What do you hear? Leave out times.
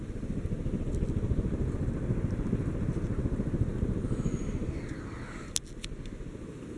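1995 Hunter Pavilion 52-inch ceiling fan running, its spinning blades making a steady low whoosh with a rapid pulsing as they beat the air.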